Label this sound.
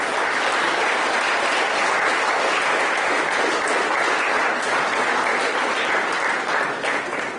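applause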